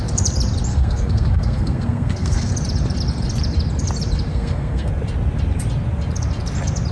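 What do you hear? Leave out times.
Outdoor ambience: small birds chirping on and off over a low steady rumble.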